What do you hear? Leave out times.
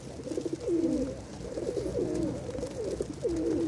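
A flock of Pakistani high flyer pigeons cooing, many coos overlapping without a break.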